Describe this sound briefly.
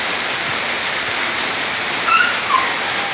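Steady hiss of rain with birds calling over it.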